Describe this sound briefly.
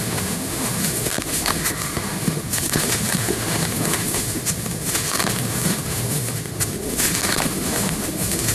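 Dry, pressed red-dirt bars crushed and crumbled by hand.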